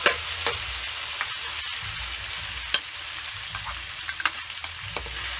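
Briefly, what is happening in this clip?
Metal spatula scraping and tapping against a steel wok as minced garlic fries in a little oil, with a faint sizzle.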